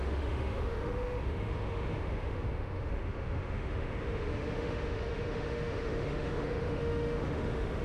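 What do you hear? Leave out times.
Yamaha MT-07's parallel-twin engine running at a steady cruise on the road, its note drifting gently up and down with small throttle changes, over a low rumble.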